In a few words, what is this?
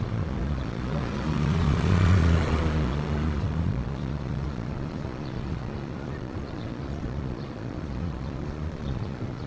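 vehicle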